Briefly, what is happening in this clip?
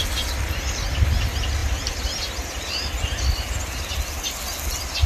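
Wind buffeting the microphone as a low, uneven rumble.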